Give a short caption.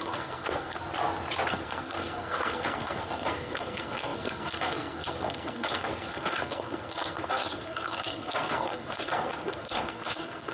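A person eating chicken curry and rice by hand close to the microphone: continuous chewing and biting, with frequent sharp wet smacks and crunches, over a faint steady hum.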